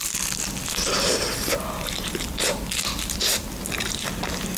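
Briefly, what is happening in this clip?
Close-up eating sounds: biting into and chewing a toasted tombik doner sandwich, its crusty pressed bread crunching in many quick crackles.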